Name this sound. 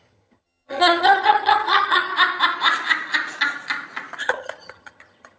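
laughter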